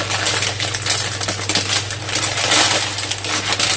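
Plastic packaging crinkling and rustling in the hands as a bag of dried alder cones is opened, irregular crackles throughout, over a steady low hum.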